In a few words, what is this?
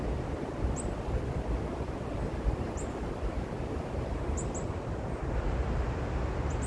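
chickadee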